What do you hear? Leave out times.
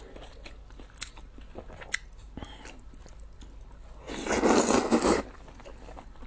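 Close-miked eating: chewing and wet mouth clicks, with several short, louder slurps of glass noodles and sauce.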